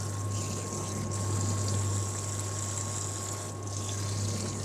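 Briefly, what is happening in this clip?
Kitchen tap running steadily, its stream splashing onto morel mushrooms in a plastic colander as they are rinsed by hand.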